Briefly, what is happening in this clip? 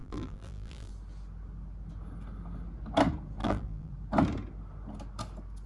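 Clicks and knocks from hands handling a Philips record player's tonearm and controls.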